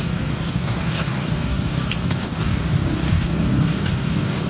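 Steady low outdoor rumble, with a few faint clicks here and there.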